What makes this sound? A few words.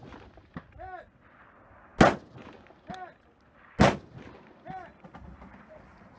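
rifle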